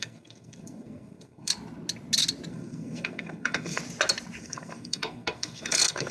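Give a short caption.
A ratchet and socket extension clicking and clinking against metal as spark plugs are worked out of the engine's plug wells.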